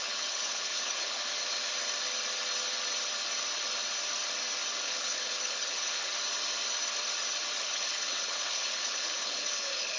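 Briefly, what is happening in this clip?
Vertical milling machine running.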